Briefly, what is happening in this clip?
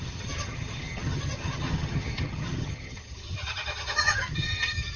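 Mini Nubian goats bleating a few times.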